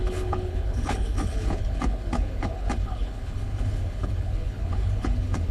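Large kitchen knife chopping cashew nuts on a plastic cutting board: a quick run of sharp chops, about two to three a second, the loudest about half a second in, then a few scattered chops. A low steady rumble runs underneath.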